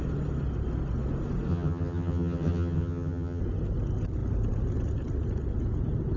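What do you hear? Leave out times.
Yamaha Aerox 155 scooter's single-cylinder four-stroke engine running while riding in traffic, its note rising and falling with the throttle. Other traffic engines sound around it.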